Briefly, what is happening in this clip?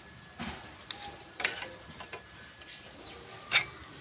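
Scattered sharp metal clicks and knocks from a screwdriver working on a car's rear brake adjuster.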